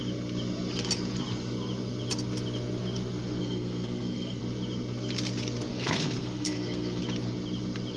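Industrial sewing machine's motor humming steadily while the fabric and zipper are guided by hand, with a few light clicks.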